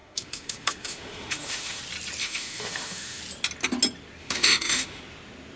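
Kitchen sounds: dishes and cutlery clinking and knocking, with a steady sizzling hiss in the middle.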